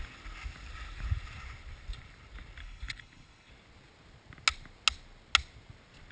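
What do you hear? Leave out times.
Skis sliding and scraping over packed snow.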